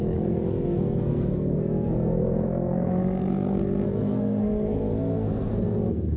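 A motorcycle engine pulling under acceleration while riding, its note climbing steadily for about six seconds before the throttle eases off and the sound drops.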